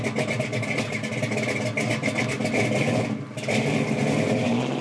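A car engine running with a fast, even pulsing beat. It drops away briefly about three seconds in, then picks up again.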